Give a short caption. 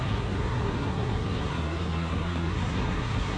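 Motorcycle riding along: engine running under steady wind rush and road noise over the microphone.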